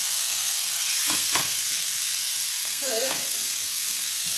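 Broccoli going into a hot pan of butter and sizzling, a steady frying hiss with two brief knocks about one and a half seconds in.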